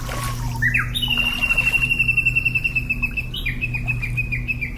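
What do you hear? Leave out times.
A songbird singing.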